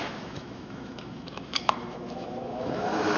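Sharp plastic clicks as the power plug is handled and pushed into an extension cord, the clearest about one and a half seconds in. A small squirrel-cage centrifugal blower then starts and spins up, its hum growing louder over the last second.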